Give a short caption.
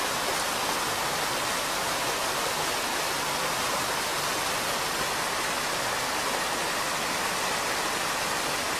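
Loud steady hiss like static or rushing water, with no pitch or rhythm.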